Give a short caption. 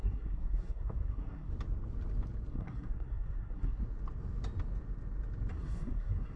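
Toyota VX 4x4 driving over a rough sandy desert track, heard from inside the cabin.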